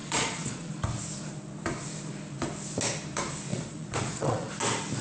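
Rolling pin being pushed back and forth over a sheet of croissant dough on a table, giving a series of sharp, irregularly spaced clacks and knocks, about one or two a second.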